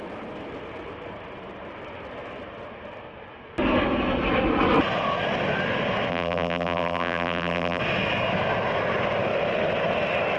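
F-35 fighter jet's engine running as the jet flies low and slow overhead, a steady jet noise. About three and a half seconds in it jumps suddenly louder and then holds steady, with a faint whine.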